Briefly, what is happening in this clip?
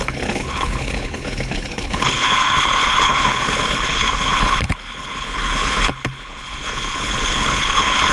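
Steel runners of a DN iceboat sliding fast over flat ice.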